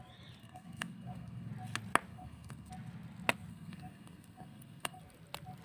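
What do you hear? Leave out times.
Small open fire of paper and twigs crackling, with about a dozen sharp, irregular pops.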